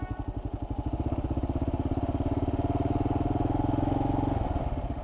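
Kawasaki KLR 650's single-cylinder engine running while riding, a fast even pulse. It swells over a few seconds, then falls back about four seconds in.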